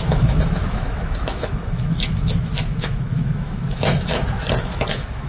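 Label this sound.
taps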